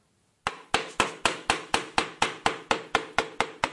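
Wooden mallet tapping a wood-handled chisel in quick, light, evenly spaced taps, about four a second, chopping out the waste of a joint in a wooden frame. The taps start about half a second in.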